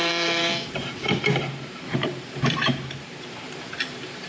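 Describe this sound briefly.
Electric wood router running steadily at speed.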